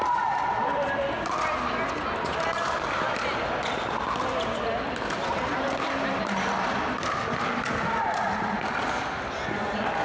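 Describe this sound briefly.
Pickleball play: sharp pops of paddles striking the perforated plastic ball, at irregular intervals throughout, from this court and neighbouring ones, over indistinct voices.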